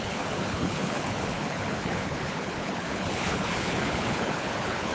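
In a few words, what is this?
ocean surf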